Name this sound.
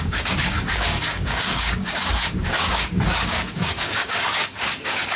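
paintbrush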